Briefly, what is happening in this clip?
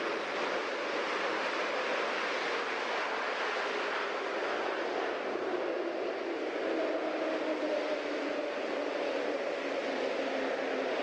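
Boeing 787 jet engines, Rolls-Royce Trent 1000, running loud as the airliner lands and rolls out on the runway.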